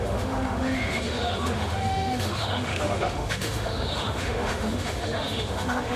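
Crowd of people talking at once, many overlapping voices with no clear words, with a few sharp clicks in the middle.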